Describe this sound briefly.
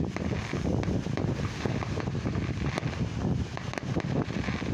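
Wind buffeting the microphone, a steady low rumble throughout, with a few faint sharp pops scattered through it.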